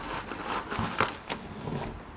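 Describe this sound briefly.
A person climbing in through a window over the sill: clothes rustling and scraping against the frame and sill, with several knocks.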